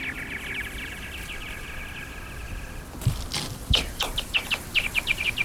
Hrušovský rybník, Brandýs nad Labem-Stará Boleslav, Czechia - Stones on the ice and the motorcycle
Very thin ice on the lake and the motorcycle in distant landscape